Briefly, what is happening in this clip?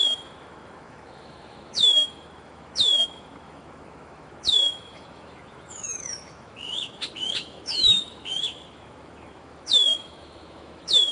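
Juvenile bald eagle giving repeated food-begging calls.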